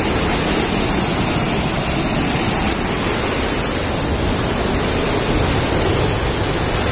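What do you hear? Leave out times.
Steady rushing of falling water, an unbroken hiss with a low rumble beneath it.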